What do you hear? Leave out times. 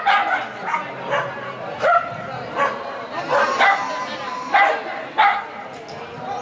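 Dog barking and yipping repeatedly in short, irregular bursts, over people's voices.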